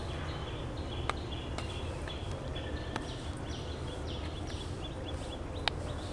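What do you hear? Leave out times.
Outdoor ambience of birds calling.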